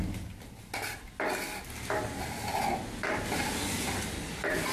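Flat metal plastering trowel scraping and smoothing wet gypsum plaster onto a concrete beam in several short strokes, with a sharper knock near the end.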